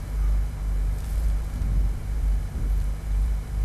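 Steady low hum and rumble of background noise, with no speech.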